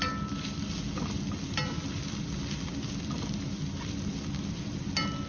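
Minced ginger, garlic and spring onion sizzling in oil in a frying pan as a wooden spatula stirs them, knocking the pan four times so that it rings briefly. A kitchen extractor hood hums steadily underneath.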